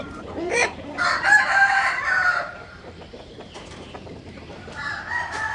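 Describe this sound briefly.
Roosters crowing.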